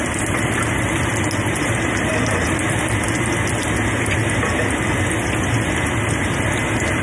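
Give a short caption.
Hot oil bubbling and crackling steadily around battered hushpuppies deep-frying in a cast-iron pot, with scattered small pops.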